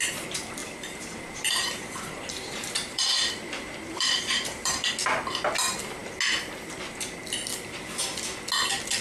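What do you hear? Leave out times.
Metal forks clinking and scraping on ceramic dinner plates while people eat noodles, in quick irregular clinks.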